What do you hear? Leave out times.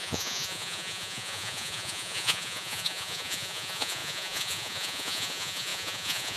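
Rain falling on forest foliage: a steady patter with scattered sharp drip ticks.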